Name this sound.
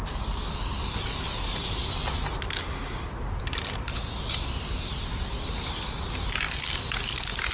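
spray can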